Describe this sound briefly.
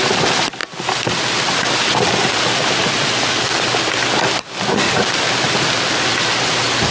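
Summer thundershower rain pouring down.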